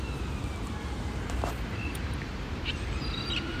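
Outdoor background: a steady low rumble, with faint tones gliding up and down in pitch and a few faint clicks.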